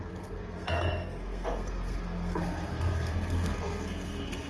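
Metal spoon stirring thick besan-and-onion pakora batter in a glass bowl, clinking sharply against the glass three times, about a second apart.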